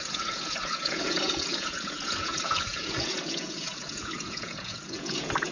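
Water pouring steadily from a plastic jerry can into the priming port of a petrol firefighting pump's casing, filling the pump with water to prime it.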